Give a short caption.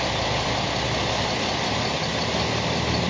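Diesel railcars running at a standstill, a steady engine drone.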